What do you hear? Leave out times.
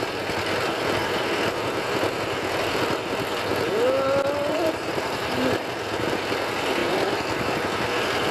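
A motor running steadily, a constant hum under a dense rushing noise.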